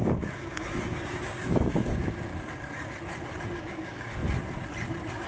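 Redcat Gen 8 RC crawler's electric motor and gearbox whining steadily as the truck drives along a gravel path, with a few low rumbling buffets over it, near the start, about one and a half seconds in and near the end.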